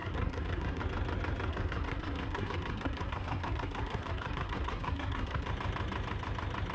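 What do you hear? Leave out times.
A modern tractor's engine drones steadily while pulling a trailed beet harvester, with the harvester's machinery running.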